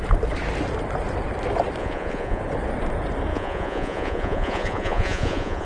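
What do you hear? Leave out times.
Steady rush of flowing river water.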